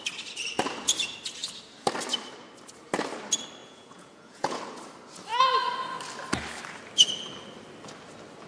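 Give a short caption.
Tennis ball struck back and forth in a long rally on an indoor hard court.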